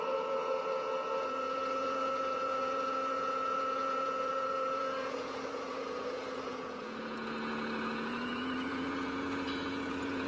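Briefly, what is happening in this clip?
Radio-controlled model dump trucks running: a steady motor hum and whine.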